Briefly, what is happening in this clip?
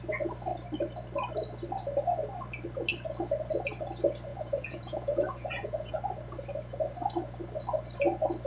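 Aquarium water bubbling and gurgling steadily, a dense patter of small bubbles and drips over a low steady hum.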